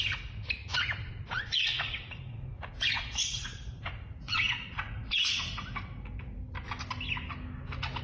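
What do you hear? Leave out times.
Budgerigars chirping and chattering: a quick, irregular run of short high-pitched calls with brief pauses between them.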